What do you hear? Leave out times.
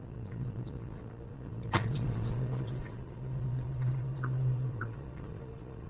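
Jeep engine running at low trail speed, heard from inside the cabin.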